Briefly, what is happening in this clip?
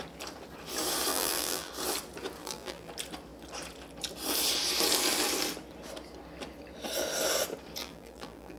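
People eating ramen: several long noisy slurps of noodles or broth, with chewing and a few sharp clicks between them.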